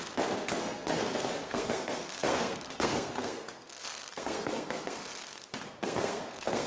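Fireworks display: a rapid string of bangs from bursting aerial shells and rockets, about two a second, each followed by a short fading crackle.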